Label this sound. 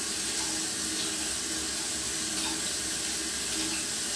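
shower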